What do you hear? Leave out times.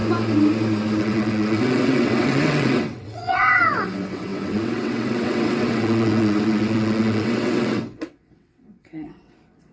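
Oster countertop blender grinding raw chicken breast chunks into a paste, run in bursts.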